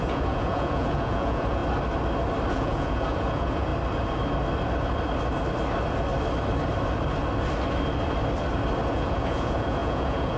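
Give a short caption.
Interior ride noise of a battery-electric low-floor bus cruising at freeway speed, around 75 km/h: a steady rumble of tyres and wind with a constant high whine and an occasional sharp click or rattle.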